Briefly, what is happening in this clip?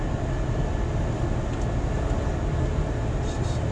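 Steady low mechanical rumble, like machinery running, with a few light clicks and taps of pliers at the wiring scattered through it.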